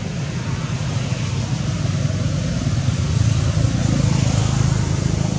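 Steady road-traffic rumble with tyre hiss, swelling as a vehicle passes about halfway through, then easing off.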